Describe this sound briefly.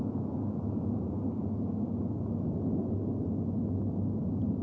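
Steady low rumbling drone with a faint hum in it, an added ambient sound-design bed.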